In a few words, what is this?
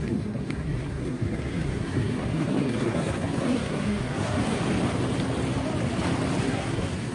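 boat engine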